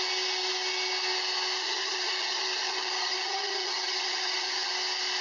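A small electric vacuum cleaner's motor running steadily: a constant hum with one steady tone in it.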